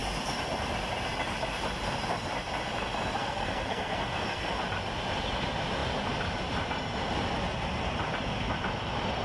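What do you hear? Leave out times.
Railway wagons rolling past, a steady noise of steel wheels on the rails, from a freight train of empty flatcars with a tank car.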